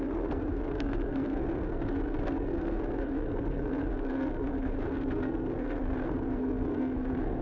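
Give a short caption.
Steady, loud mechanical drone with a constant low hum from the vehicle carrying the camera as it travels along, with scattered small clicks and rattles.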